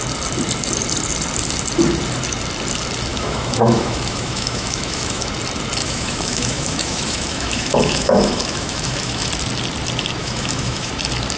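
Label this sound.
boiling syrup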